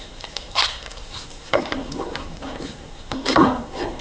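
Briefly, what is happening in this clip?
A plastic one-handed bar clamp being positioned and tightened over wooden rail strips: scattered clicks and handling noise, with several sharper knocks.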